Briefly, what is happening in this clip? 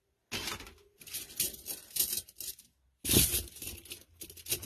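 Parts of a Kcomotee folding campfire grill being taken apart and folded down by hand.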